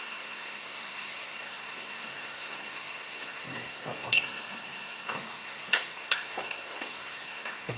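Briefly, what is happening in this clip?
Chicken and vegetables sizzling steadily in a metal wok on a gas burner.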